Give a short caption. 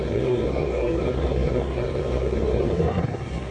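Honda Click scooter engine running at a steady cruise, with wind rumbling on the microphone.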